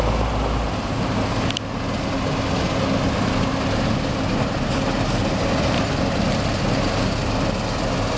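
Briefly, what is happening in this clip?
Case IH combine harvester running while cutting wheat: its diesel engine and threshing machinery make a loud, steady drone.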